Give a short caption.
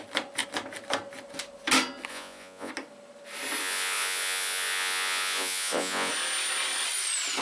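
A one-handed bar clamp ratcheting tight in a quick series of clicks.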